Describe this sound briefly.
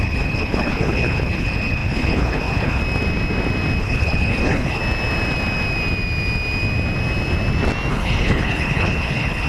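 Air rushing over the onboard camera's microphone on a Multiplex Easystar electric glider in flight.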